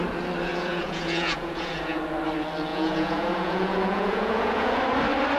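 Hillclimb racing car's engine at high revs out of sight, its pitch rising and falling through gear changes, growing louder toward the end as it approaches.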